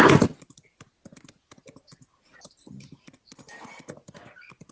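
A voice breaks off about half a second in, then near silence with faint scattered clicks and a brief faint murmur.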